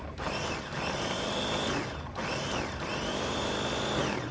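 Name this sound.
food chopper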